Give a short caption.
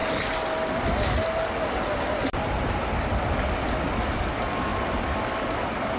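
Fast-flowing shallow river rushing over rocks, a steady wash of water noise, with wind buffeting the microphone. A faint steady tone comes and goes in the background.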